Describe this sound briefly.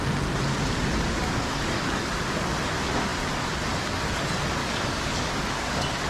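A hailstorm: dense hail falling steadily, a continuous hiss of hailstones pattering on roofs and the ground.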